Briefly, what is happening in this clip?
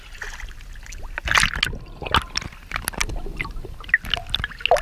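Muffled underwater water noise through an action-camera housing, with scattered knocks and clicks as the diver swims up with a speared fish.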